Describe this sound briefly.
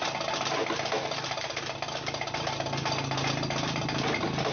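Homemade automatic cigarette-making machine with a revolving cylinder running at production speed: a steady, fast mechanical clatter of its moving parts as it fills and pushes out filter cigarettes.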